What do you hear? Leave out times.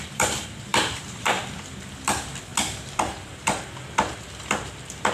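A blade chopping into a coconut palm trunk.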